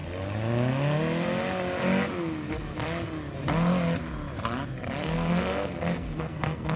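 Off-road side-by-side UTV engine revving hard, its pitch climbing and dropping again several times as the throttle is worked on a rough dirt course.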